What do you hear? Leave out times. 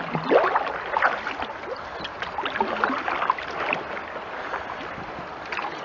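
Kayak paddle strokes in calm creek water.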